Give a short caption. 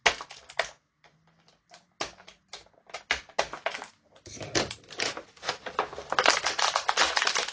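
Twist ties being worked off a plastic action figure's arms by hand: scattered small plastic clicks and taps.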